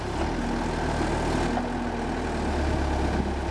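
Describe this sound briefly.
Bobcat A300 skid-steer loader's diesel engine running as its pallet forks lift and carry two heavy logs, the engine note rising and falling with the load.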